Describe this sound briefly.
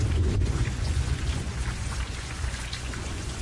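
Rain falling on leaves and plants, a steady hiss with scattered small drop taps.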